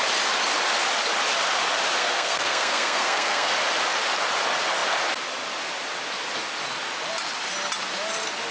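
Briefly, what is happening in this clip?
Steady hiss of rushing water from rain and the valley stream.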